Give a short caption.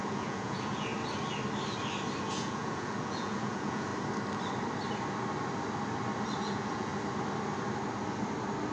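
Steady rumbling background noise with a faint hum.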